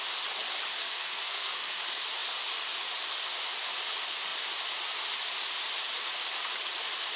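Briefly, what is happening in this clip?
Small waterfalls splashing steadily into a shallow rock pool: an even, unbroken rush of water.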